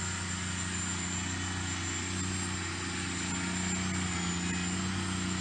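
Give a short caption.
Kubota BX25D compact tractor's three-cylinder diesel engine running steadily while it works a front-loader grapple.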